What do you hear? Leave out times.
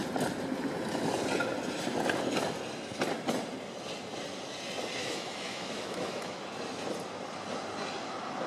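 Trams running along street track: wheels clacking over rail joints and a rumbling run.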